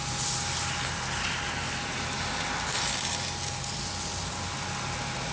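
Sizzling from hot charcoal under sauced chicken on a drum smoker grate as barbecue sauce is brushed on, over a faint steady hum.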